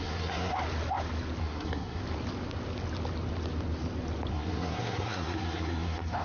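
Wind buffeting the microphone over a steady low rumble, with a few short high calls in quick pairs, about half a second in and again near the end.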